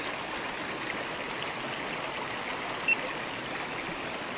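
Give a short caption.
Mountain trout stream running steadily.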